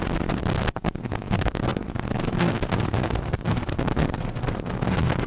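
Rally car engine running hard at high revs, with a brief break in the sound about half a second in.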